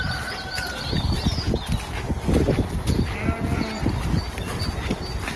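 Zwartbles sheep bleating, one short call at the start and another about three seconds in. Uneven low thuds of footsteps through grass run through the middle, with small bird chirps above.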